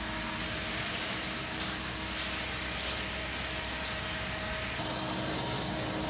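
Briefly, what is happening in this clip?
Small gasoline engine of a handheld leaf blower running steadily at speed, with a high whine over the rushing air.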